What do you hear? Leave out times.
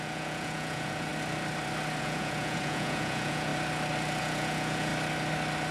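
An engine running steadily while a seed tender's conveyor loads wheat seed into an air drill cart.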